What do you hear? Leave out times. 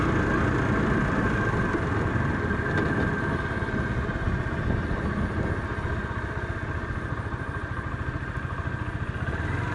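Motorcycle engine running on the move.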